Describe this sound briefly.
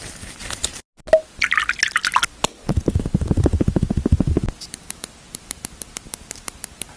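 Close-miked handling sounds of cosmetics being worked onto a paper face drawing, in a string of short cuts: wet squishing and dabbing of face cream with fingertips, a pencil scratching on the paper, and a lip gloss wand clicking and smearing. Many small taps and clicks run through it.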